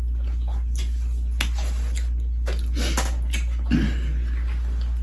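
Chewing and mouth smacks of a person eating bread, with a brief vocal sound about four seconds in, over a steady low hum.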